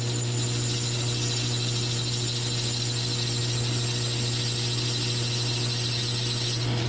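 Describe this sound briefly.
South Bend metal lathe running steadily with a constant gear hum while a parting tool cuts into the spinning metal workpiece, adding a steady hiss of cutting.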